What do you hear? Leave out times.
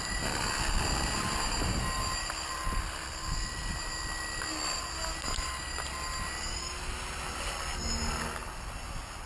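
Blade 360 CFX electric RC helicopter spooling up.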